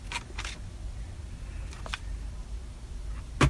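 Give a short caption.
Centre-console armrest compartment lid being handled and closed: a few soft clicks and knocks.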